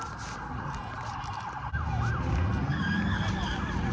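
Sirens wailing in swooping tones over a low rumble, which gets louder about two seconds in.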